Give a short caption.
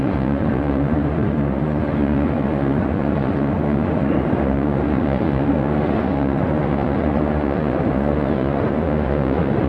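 Norfolk Southern freight train crossing a steel truss bridge: diesel locomotive engines running steadily under the rumble of the cars on the rails.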